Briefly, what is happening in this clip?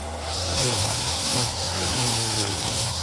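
STIHL FR3001 backpack brush cutter's 32cc two-stroke engine running at speed while cutting grass.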